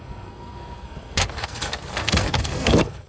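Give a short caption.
Low steady outdoor background.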